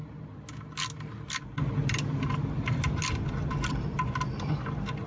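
Ratchet and socket working loose the turbo oil line fitting under a VW Jetta 1.8T engine: scattered sharp metal clicks and clinks, one to three a second. A low rumble joins them about two seconds in.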